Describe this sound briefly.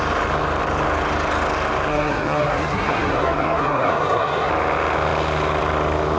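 Air ambulance helicopter taking off.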